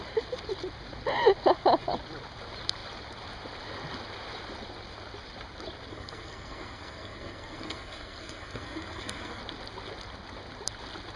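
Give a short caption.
Small waves lapping and washing against a rocky lakeshore embankment in a steady wash.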